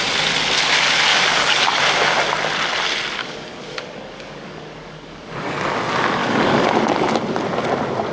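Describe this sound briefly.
A 2019 Suzuki Jimny driving over rough mud and gravel tracks: two loud rushes of tyre noise with splashing and crackling.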